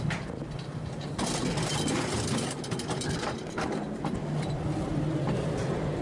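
Wiegand alpine coaster sled being hauled up the lift section of its metal track: a steady mechanical hum with a continuous rattle and many small clicks.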